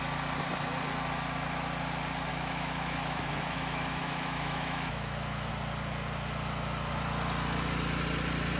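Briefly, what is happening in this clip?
Blackstone 8.5 kW portable generator's engine running steadily at constant speed. Its level and tone jump abruptly a few times.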